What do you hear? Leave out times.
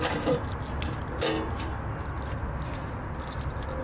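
Keys jangling, with scattered metallic clicks and rattles of a padlock and a steel box lid being worked, over a steady low rumble.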